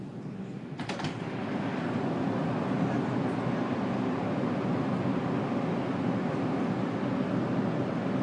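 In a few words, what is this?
subway train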